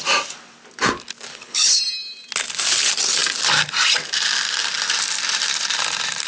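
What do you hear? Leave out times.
Close-miked food-preparation and eating sounds from a breaded, deep-fried ham and cheese cutlet: handling, rustling, knocks on a wooden board and crisp crunching of the fried crust.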